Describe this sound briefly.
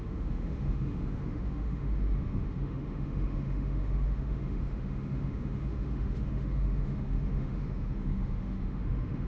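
Steady low rumble of road and engine noise inside a moving car.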